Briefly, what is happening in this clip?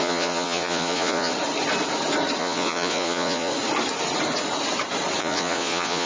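Welded wire mesh roll machine running: a steady mechanical clatter with regularly repeating knocks and clicks from its wire feed and welding strokes as the mesh is made and wound onto a roll.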